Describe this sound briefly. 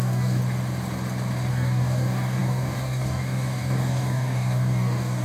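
Rice combine harvester's diesel engine running with a steady, even drone while it harvests.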